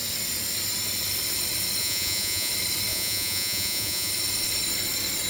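Laser cutting machine running as its head cuts through card: a steady whirring hiss with several high, steady whines over a low hum, cutting off abruptly near the end.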